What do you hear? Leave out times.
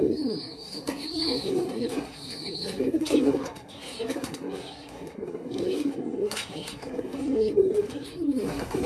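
A loft of domestic pigeons cooing, with low coos repeating all the way through.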